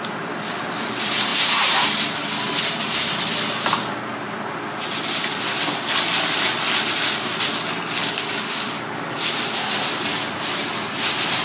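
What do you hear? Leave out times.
Aluminium foil being crinkled and folded by hand.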